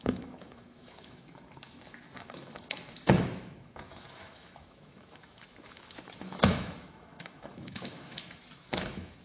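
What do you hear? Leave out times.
A heavy 3-pound mass of gel-like slime being folded and pressed onto a table.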